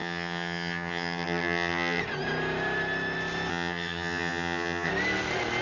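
Onboard sound of a Morgan Aero8 GT race car's BMW V8 engine, running hard at high revs. The revs dip briefly about two seconds in, then climb steadily again toward the end.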